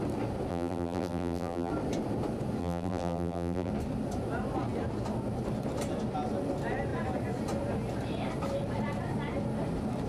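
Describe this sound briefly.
CP 9500-series narrow-gauge diesel railcar running along the line, heard from the front cab: a steady, loud running noise from the engine and the wheels on the rails.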